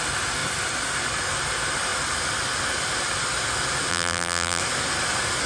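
Laifen high-speed hair dryer with a brushless motor running, blowing a steady, even rush of air.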